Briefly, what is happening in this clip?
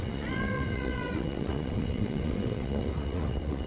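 Container freight train wagons rolling past close by: a steady loud rumble of steel wheels on rail.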